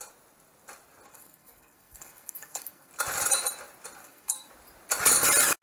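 Vintage minibike's two-stroke engine being pull-started: a few light clicks, then two hard pulls of the recoil starter, each a short burst of engine noise, about two seconds apart. The sound cuts off suddenly after the second pull, with no steady running.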